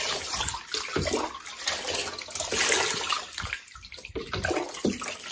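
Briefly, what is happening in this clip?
Water poured from a cup over a puppy standing in a shallow bathtub, splashing and trickling unevenly as the coat is rinsed.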